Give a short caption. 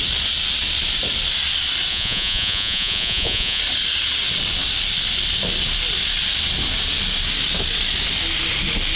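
GWR Hall-class 4-6-0 steam locomotive No. 4936 Kinlet Hall letting off a lot of steam: a loud, steady hiss with a low rumble from the moving train underneath.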